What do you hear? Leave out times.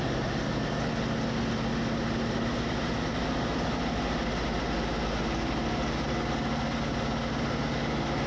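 A 1971 Pontiac Ventura's engine idling steadily on a cold start, fed by a freshly rebuilt carburetor with its choke closed.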